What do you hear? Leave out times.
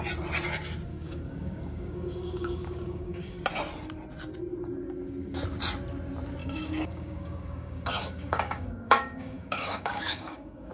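Spatula clinking and scraping against a metal wok as the fried tempe is stirred and served out, a dozen or so sharp knocks at uneven intervals.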